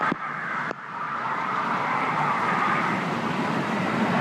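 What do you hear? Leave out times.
A rotating shark-island kiddie ride running, heard from one of its fish-shaped seats: a steady mechanical rumble and hiss.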